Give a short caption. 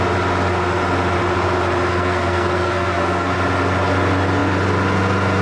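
Vehicle engine running steadily at an even speed with road noise, heard from inside the vehicle, an unchanging drone without revs rising or falling.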